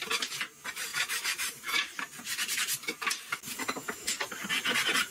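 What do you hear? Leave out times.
Hand-sanding the bevelled edge of a thin maple drawer-bottom panel.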